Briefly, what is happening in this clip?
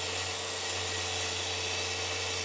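Makita plunge track saw cutting walnut along its guide rail at a 10-degree bevel.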